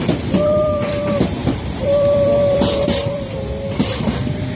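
Harz narrow gauge steam locomotive's whistle blowing in repeated blasts, a short one, then a longer one of about a second and a half, and another starting near the end, over the rumble and clatter of the train running. The whistle is sounded for a track crossing.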